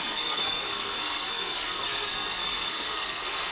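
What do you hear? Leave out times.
New Magic cold spark machine running in its clean-out mode, blowing out the leftover powder as a jet of sparks: a steady rushing hiss with a thin high whine over it.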